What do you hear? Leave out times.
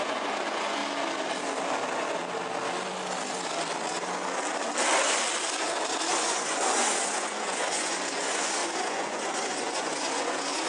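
Several sports-racing car engines running at low revs in the pit lane, overlapping, their pitch wavering up and down as the cars pull away.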